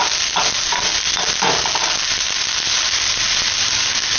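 Sliced onions and scallion sizzling in coconut oil in a stainless steel skillet, a steady hiss. During the first couple of seconds a metal cooking spoon knocks and scrapes against the pan as they are stirred.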